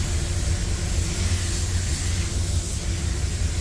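SATA 5000 spray gun with a 1.3 tip spraying clear coat at about 30 psi: a steady hiss of compressed air, over a low steady hum.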